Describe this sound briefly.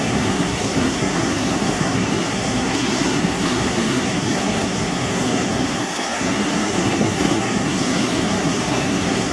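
Class 3 whitewater rapids rushing in a steady roar of churning water.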